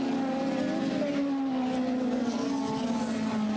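1600 cc touring-class autocross car engine running at high revs on a dirt track, its pitch falling slowly as the car moves away.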